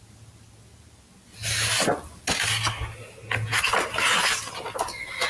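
Pages of a picture book being turned and handled, a series of irregular paper rustles and scrapes starting about one and a half seconds in.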